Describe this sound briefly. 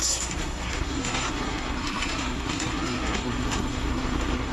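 John Deere 6400 tractor's diesel engine running steadily while its Ritter forestry winch drags felled logs in on the cable.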